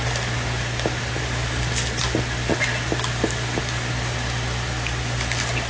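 Upholstery steamer running with a steady low hum and faint hiss while its steam head is pushed and dragged over foam. A few soft taps and scrapes come from the head against the foam and wood, about a second and a half to four seconds in. The steam makes the old foam swell.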